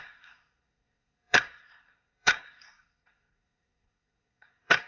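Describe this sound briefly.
Pistol-calibre carbine firing single, well-spaced shots.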